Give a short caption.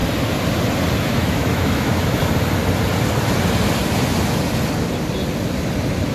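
Heavy storm surf breaking and washing in over the shore and against a boulder seawall, a steady dense rush of water with no single crash standing out.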